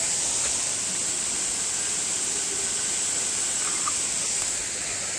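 Waterfall rushing: a steady, even roar of falling water with a strong hiss, unchanging throughout.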